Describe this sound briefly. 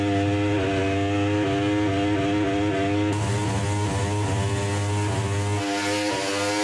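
Honda CBR 1000RR inline-four motorcycle engine in a 1964 Honda S600 running at high revs, near 12,000 rpm, while the rear tyres spin and squeal in donuts. The engine note rises, dips and wavers again and again as the car swings back and forth.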